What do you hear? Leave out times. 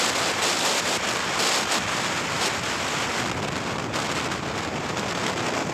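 Steady rushing wind and road noise from a vehicle driving at speed, with wind buffeting the microphone.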